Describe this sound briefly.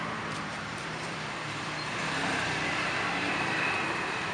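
Passing motor traffic, engines running and fading in and out, with sharp clinks of a metal spoon against glass and ice.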